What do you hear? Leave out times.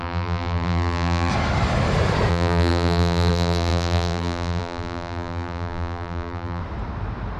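Jet airliner on final approach passing low.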